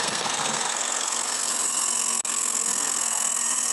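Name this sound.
model steam locomotive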